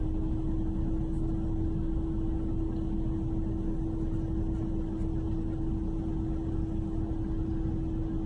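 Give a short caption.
Steady low rumble of a vehicle heard from inside the cab.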